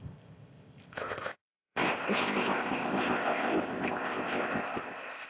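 Shallow water splashing hard as boys wade through it, slamming bamboo polo fish traps down into the water. It starts abruptly after a short dropout about a second in and eases off toward the end; before that, only quieter sloshing.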